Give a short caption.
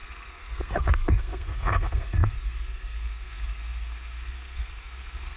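Water rushing and hissing steadily around a stand-up paddleboard riding a tidal bore wave, over a low rumble.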